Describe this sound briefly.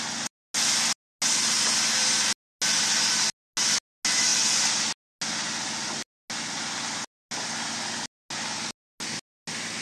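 Steady engine drone with hiss, broken many times by brief dropouts to silence.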